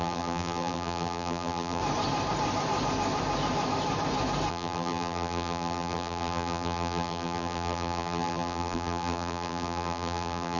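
Bodor 1309XU 150 W CO2 laser cutting and engraving machine running as it engraves a glass bottle turning on its rotary chuck. It makes a steady mechanical hum with a constant whine.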